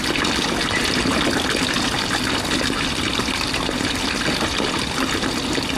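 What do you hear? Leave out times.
Water trickling and splashing steadily.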